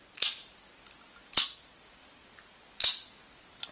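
Hard plastic clicks from a Kamen Rider Fourze Hand Astro Switch gashapon toy being worked: three sharp snaps about a second and a half apart as its spring-loaded hand piece is popped out with the button and pushed back into place, then a faint tick near the end.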